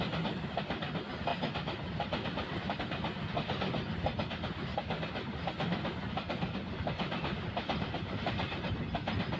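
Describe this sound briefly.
BCNHL covered freight wagons rolling past close by, their wheels clattering in a rapid, steady clickety-clack over a continuous rumble.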